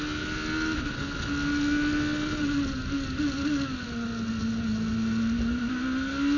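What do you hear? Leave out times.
Formula Atlantic race car's engine at speed, heard from the car itself, rising in pitch under acceleration and dropping sharply at each gear change, easing off and slowing for corners before pulling up through the gears again.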